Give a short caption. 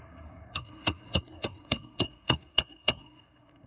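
Claw hammer driving a nail into an asphalt roof shingle.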